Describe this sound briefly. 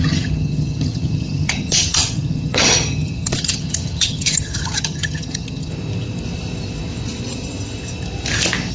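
A raw egg cracked on a stainless steel bowl.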